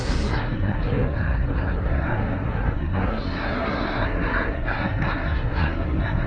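Wind buffeting the microphone of a camera on a mountain bike being ridden fast down a dirt trail. Under it is a steady rumble and a run of quick knocks and rattles from the knobby tyres and bike over rough ground.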